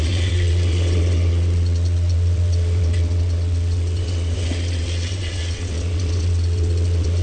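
Spinning reel being cranked against a large walleye, with its drag and gears ticking in quick irregular clicks. A steady low hum runs under it.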